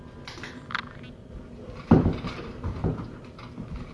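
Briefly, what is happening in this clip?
A few dull knocks and bumps in a small room.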